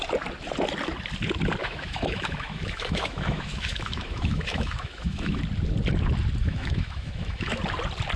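Wind buffeting the microphone with a steady low rumble, over irregular splashing and sloshing of someone wading through shallow river water.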